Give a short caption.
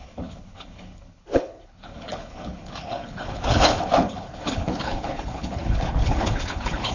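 Bullock cart drawn by two bullocks passing close.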